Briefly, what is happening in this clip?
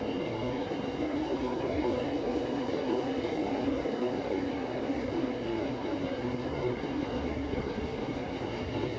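Train noise: a steady rumble with several constant humming tones that hold without change.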